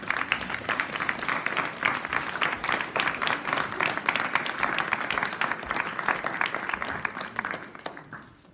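An audience of several dozen people applauding, a dense patter of many hands clapping that fades out about seven and a half seconds in.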